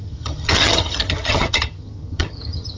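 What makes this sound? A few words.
tools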